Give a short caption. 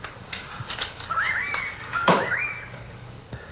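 Paper rustling as sheets are handled at a desk.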